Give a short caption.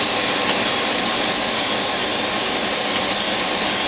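Airbrush spraying Alclad II Chrome lacquer: a steady hiss of compressed air and paint mist, unbroken throughout.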